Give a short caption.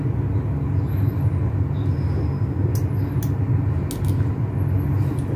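Steady low rumble in the background, with a few faint small clicks and ticks as wires are pressed into the slots of a plastic keystone jack.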